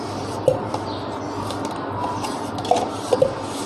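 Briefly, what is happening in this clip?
Metal spoon scraping thick yogurt out of a plastic tub into a glass blender jar, with a handful of short, sharp clicks and taps of the spoon against the tub.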